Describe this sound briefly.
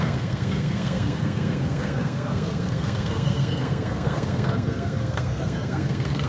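Steady low rumble of street traffic with indistinct voices in the background.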